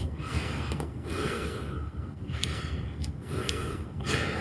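A person breathing faintly near the microphone, in soft repeated breaths about a second apart, with a few small sharp clicks between them.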